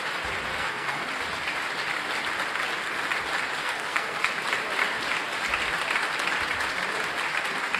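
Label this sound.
applause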